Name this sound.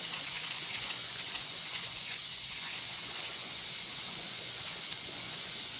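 ambience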